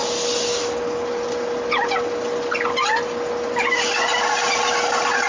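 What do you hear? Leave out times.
Fast-forwarded room sound from a busy art class: voices and activity sped up into high, squeaky chirps and squeals.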